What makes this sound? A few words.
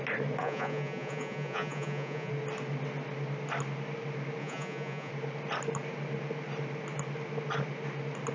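computer mouse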